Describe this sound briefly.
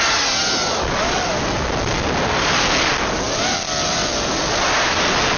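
FPV quadcopter's four Cobra 2204 2300kv brushless motors on three-blade props, heard from the onboard camera under heavy wind and prop-wash noise, their whine rising and falling in pitch with the throttle.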